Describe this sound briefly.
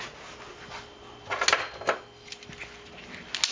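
Opening a new plastic bottle of assembly lube: handling noise and rubbing on the plastic, with several sharp clicks and snaps as the cap is worked and the nozzle tip is cut off with cutters.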